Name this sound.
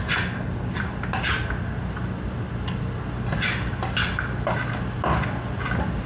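pot lid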